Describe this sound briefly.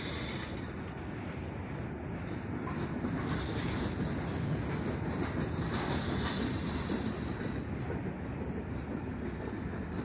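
Freight train cars rolling past close by.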